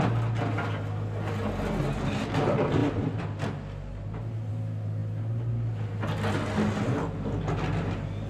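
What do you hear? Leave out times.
Komatsu wheeled excavator working, its diesel engine running steadily.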